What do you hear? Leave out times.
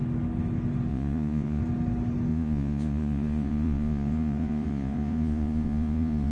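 Inside the cabin of an Embraer 190 airliner descending toward landing: a steady low rumble of airflow and the jet's GE CF34 turbofan engines, with faint steady hums.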